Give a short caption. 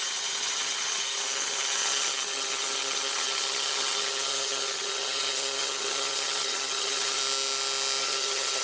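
AC TIG welding arc on 1/8-inch aluminum, fed by a Lincoln Invertec V205-T inverter welder.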